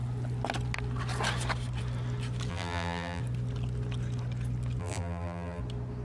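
A plastic food tray is set down on the ground with two sharp knocks, then a dog eats the food chunks from it, over a steady low hum.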